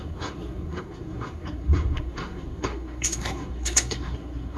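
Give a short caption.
Thin chilled noodles being slurped off chopsticks and chewed.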